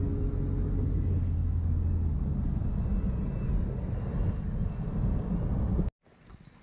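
Steady low engine and road rumble inside a car's cabin while driving on a wet road. About six seconds in it cuts off abruptly, and a much fainter outdoor noise follows.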